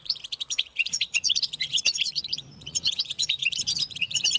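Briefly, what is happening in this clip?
European goldfinch singing: a long, fast run of high twittering and chirping notes with hardly a break.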